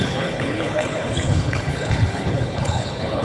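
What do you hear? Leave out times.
Indoor volleyball rally on a wooden court.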